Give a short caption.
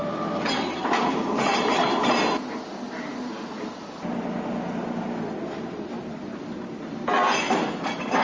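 Truck-mounted borewell drilling rig's engine running steadily, with metal clinks and clanks as steel drill rods are handled.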